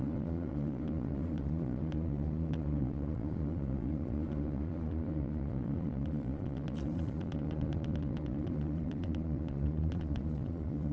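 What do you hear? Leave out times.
Steady low rumble of a car driving along a road, engine and tyre noise heard from inside the cabin, with a few faint light ticks now and then.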